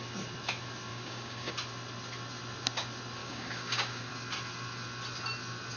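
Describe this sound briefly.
Steady low hum of ice-cream shop machinery (soft-serve machines and refrigeration), with about a dozen scattered clicks and clinks as a worker handles things at the counter.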